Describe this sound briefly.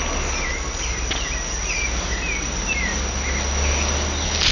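Rainforest insects holding a steady high drone.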